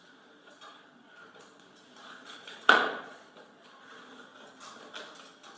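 A single sharp, loud impact about two and a half seconds in, ringing out briefly, over faint scattered clicks and taps.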